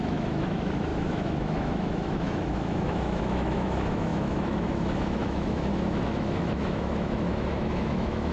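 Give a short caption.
Kart engine running at racing speed, heard onboard with other karts close by, a continuous drone.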